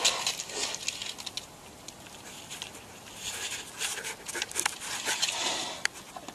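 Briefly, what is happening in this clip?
Scattered clicks and rustling as a black bear cub and a cat move through forest litter.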